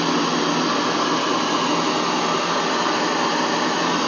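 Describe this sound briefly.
Ecovacs Deebot Ozmo T8 AIVI robot vacuum running, a steady suction whir with a low motor hum.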